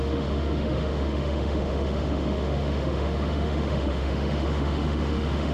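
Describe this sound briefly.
Komatsu crawler dozer's diesel engine running steadily under load while the machine pushes brush with its root rake.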